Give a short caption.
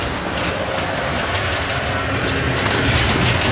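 Low, steady rumble inside a passenger train carriage, with light clicks and rustles scattered through it.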